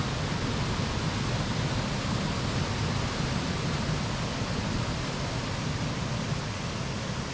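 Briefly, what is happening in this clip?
Steady rush of a waterfall.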